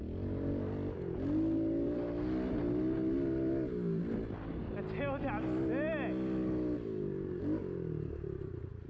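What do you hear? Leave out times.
Pit bike engine revving hard under load, its pitch climbing and dropping over and over as the rider rolls on and off the throttle and shifts while riding a dirt track.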